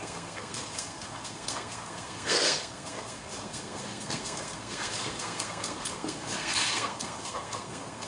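Springer spaniel sniffing around while tracking a cat, with one loud snort about two seconds in and a softer sniff near the end. A scatter of light clicks from paws on the concrete floor runs under it.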